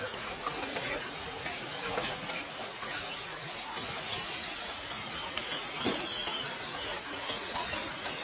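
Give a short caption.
Steady rush of a shallow stream flowing over stones.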